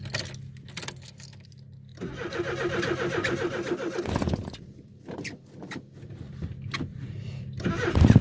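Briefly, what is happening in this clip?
Cold start of an old vehicle's engine.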